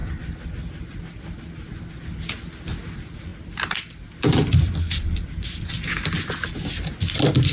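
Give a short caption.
Paper pages of a disc-bound planner being handled on a desk.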